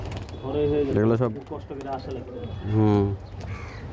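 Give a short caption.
Teddy pigeons cooing low and steadily in wire cages.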